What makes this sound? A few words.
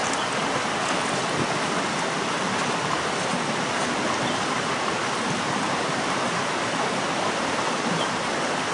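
stream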